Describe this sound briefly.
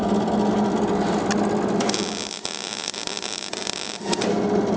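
MIG welding a patch onto thin, rusted lawnmower deck steel.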